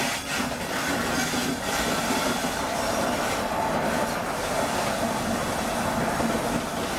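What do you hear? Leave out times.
A train passing close by in the opposite direction, headed by a WAG-7 electric locomotive: a loud rush of rolling wheels and coaches with clattering over the rail joints.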